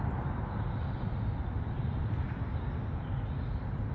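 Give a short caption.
Steady city-street background noise: a low, even rumble of road traffic with no single vehicle standing out.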